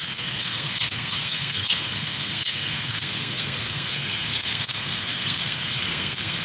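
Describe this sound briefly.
Typing on a computer keyboard: faint, irregular keystroke clicks in quick runs with short pauses between them.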